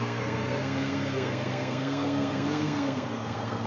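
Outboard boat motor running at speed, a steady drone whose pitch wavers slightly, over the rush of water from the hull and wake.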